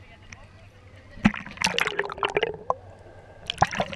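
Shallow sea water sloshing and splashing around a camera held at the water's surface, with a gurgle and a burst of splashing in the middle and sharp clicks about one and a half seconds in and near the end.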